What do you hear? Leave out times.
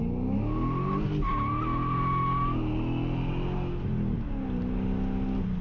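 BMW E39 540i's 4.4-litre V8 accelerating hard, heard from inside the cabin. Its pitch climbs and drops back several times as it shifts.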